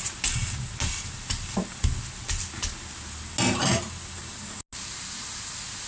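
Spatula tapping and scraping on a flat tawa while handling a cooking stuffed paratha: a string of light clicks, with two louder knocks about three and a half seconds in.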